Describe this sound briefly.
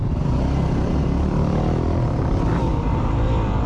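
Yamaha WR250R dual-sport motorcycle's single-cylinder four-stroke engine running under way, heard close from the rider's helmet, its revs rising and falling with the throttle.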